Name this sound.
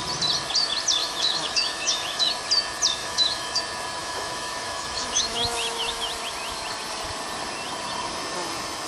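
songbird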